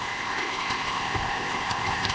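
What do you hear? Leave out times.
KitchenAid Artisan stand mixer's motor running steadily, its dough hook kneading sticky bread dough in the bowl.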